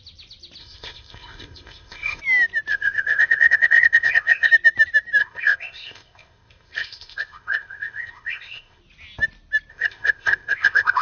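White-rumped shama (murai batu) singing: soft fast twittering, then a loud rapid trill lasting about three seconds, varied whistled phrases, and near the end a quick run of repeated sharp notes closing in a falling flourish.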